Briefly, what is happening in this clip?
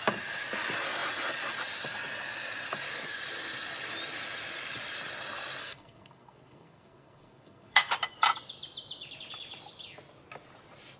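Scattered light knocks and clinks.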